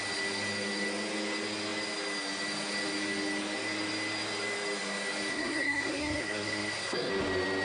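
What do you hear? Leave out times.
Oreck XL upright vacuum cleaner running on carpet: a steady high whine over a low hum that comes and goes as it is pushed back and forth.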